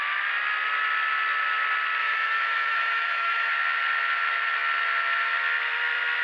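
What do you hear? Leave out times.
Electric pusher motor and propeller of an FX-61 flying wing, heard from on board.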